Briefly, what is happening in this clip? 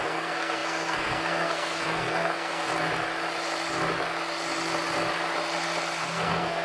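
Hand-held immersion blender running steadily as it purées thick cooked split-pea porridge with fried carrot and onion in a glass bowl.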